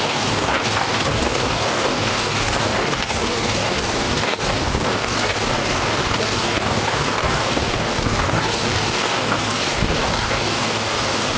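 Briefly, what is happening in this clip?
Large helicopter hovering low overhead: loud, steady rotor and turbine noise with a constant low hum underneath.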